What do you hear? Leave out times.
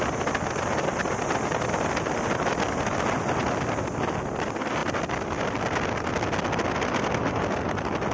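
Steady wind noise rushing over the microphone, with no breaks or distinct events.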